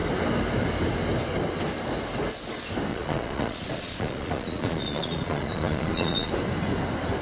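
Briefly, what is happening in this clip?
Commuter trains running past a station platform: a steady rumble of wheels on rail.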